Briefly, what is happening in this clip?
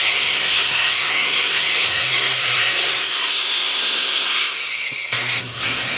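Power tool cutting a throwing-knife blank out of 1/8-inch 1084 steel flat bar: a loud, continuous cutting noise whose pitch wavers as the cut loads the tool.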